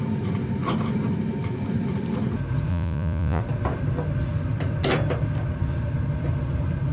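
Steady low rumble of the water heater's main gas burner firing, under the rubbing of a cloth over the gas control valve, then a few sharp scrapes and clicks as the sheet-metal burner cover is fitted back on. Cuts off suddenly near the end.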